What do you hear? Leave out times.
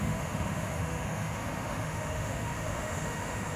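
Komatsu hydraulic excavator's diesel engine running steadily as the machine works and moves through brush, with a few short sharp knocks now and then.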